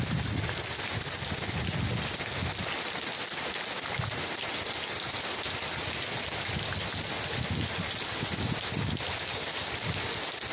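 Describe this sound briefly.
Heavy rain falling steadily on a waterlogged dirt yard, a dense patter of many small drop impacts. Occasional low thumps sound beneath it.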